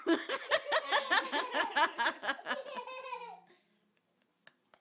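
A person laughing hard in a rapid run of high-pitched ha-ha bursts, about five or six a second, trailing off after about three and a half seconds.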